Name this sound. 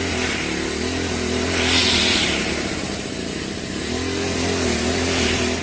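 grass cutter engine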